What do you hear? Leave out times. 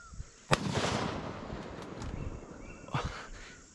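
Footfalls squelching through swamp mud.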